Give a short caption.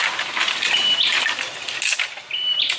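Dry sticks snapping and cracking by hand, a string of sharp cracks.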